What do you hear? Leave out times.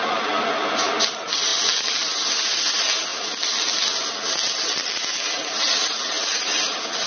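Smoking-hot cooking oil poured from a wok onto steamed fish dressed with ginger, scallions and soy sauce, sizzling and crackling.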